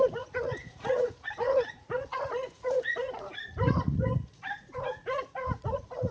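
A pack of beagles baying on a track: several dogs giving short, rapid, overlapping yelps at slightly different pitches, about three or four a second. The hunters think the dogs are running the deer's trail. There is a brief low rumble about four seconds in.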